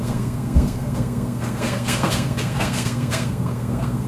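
Someone rummaging for a packet out of view: a thump about a second in, then a run of light clicks and rustles, over a steady low hum.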